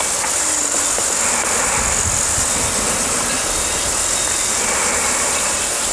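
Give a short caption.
Insects chirring in a thin, steady high buzz, over low, uneven wind rumble on the microphone.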